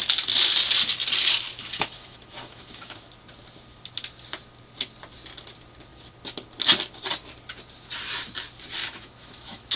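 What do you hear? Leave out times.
Cardboard and plastic packaging being handled and pulled apart.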